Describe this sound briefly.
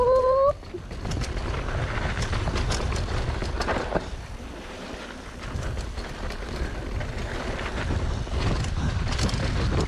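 Wind buffeting the microphone of a handlebar-mounted camera on a mountain bike riding fast down a dirt trail, with the clatter and knocks of the bike and tyres over the bumps.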